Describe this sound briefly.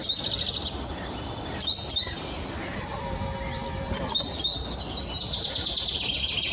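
Woodland birdsong.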